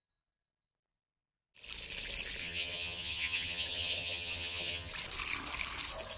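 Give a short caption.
A stream of running water splashing over freshly picked guavas in a plastic basket and over a hand as they are rinsed.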